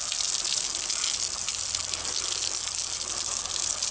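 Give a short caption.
A jet of water from a hose spraying steadily against a flagstone-and-mortar wall, a continuous hissing splash as the mortar is washed off the stone.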